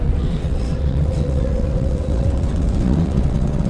interior train metro subway underground between two stations overground another train passes
above-ground, field-recording, interior, light-rail, metro, overground, subway, train, travel, travelling, underground